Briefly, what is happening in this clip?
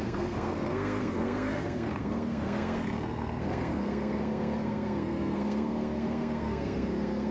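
ATV engine running under load, revving up and down over and over.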